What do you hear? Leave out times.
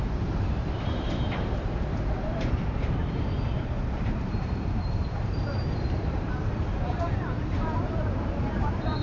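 Busy city street ambience.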